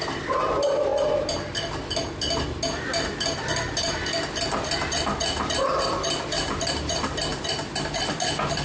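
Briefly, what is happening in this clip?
A whisk beating a crushed-Oreo and milk cake batter in a ceramic bowl.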